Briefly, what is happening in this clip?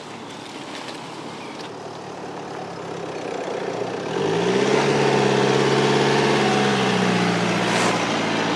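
Mercedes-Benz GLC 300d SUV's four-cylinder diesel engine pulling off-road, over tyres crunching on dirt.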